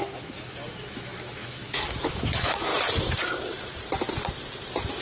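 Dry coconut palm frond being pulled apart by hand: rustling with a run of sharp cracks and snaps, starting about one and a half seconds in.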